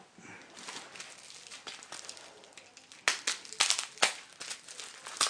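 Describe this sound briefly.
Plastic bubble wrap and packing tape crinkling and tearing as a wrapped bundle is opened by hand. It comes in irregular crackly bursts.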